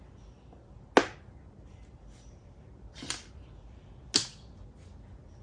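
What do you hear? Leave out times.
Makruk (Thai chess) pieces set down and lifted on a plastic board: three sharp clicks.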